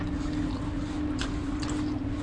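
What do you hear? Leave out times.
Two people eating rice by hand from steel plates: chewing, and fingers working the rice against the plates in scattered small clicks, over a steady low hum.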